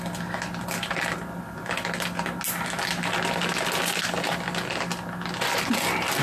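A clear plastic zip-top bag full of clay packets crinkling and rustling as hands handle it, with scattered small clicks; the crinkling gets louder near the end.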